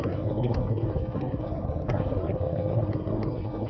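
Small engine running steadily close by, a fast low puttering without a change in speed, with scattered light clicks over it.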